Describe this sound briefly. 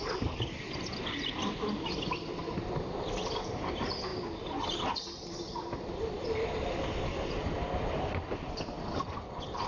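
Go-kart motor heard from the driver's seat, its pitch rising and falling with speed through the corners, over a steady rush of tyre and wind noise, with short tyre squeals now and then.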